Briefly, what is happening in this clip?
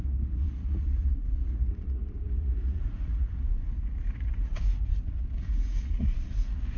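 Car engine and tyre rumble heard from inside the cabin while driving, a steady low drone with faint road hiss.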